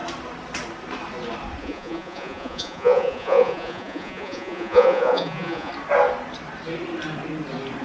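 A dog barking about five times in short clusters through the middle of the stretch, over a faint steady murmur of voices in the background.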